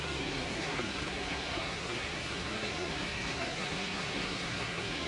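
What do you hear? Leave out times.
Loud, steady machinery din of a cruise ship's engine room with its large main diesel engines running, a dense low drone with faint steady whining tones that come and go.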